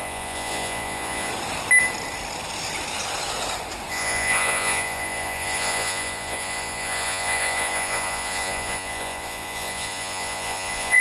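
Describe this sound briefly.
Steady whir of 1/8-scale electric RC buggies racing around an off-road track, with three short high beeps.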